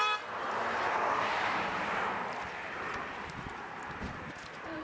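A vehicle horn sounds briefly at the start, then a vehicle passes on the road, its noise swelling and fading over about three seconds.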